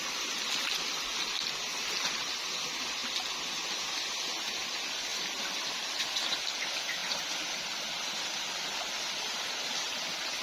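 Shallow stony stream flowing: a steady rush of running water, broken by a few brief sharp ticks and splashes.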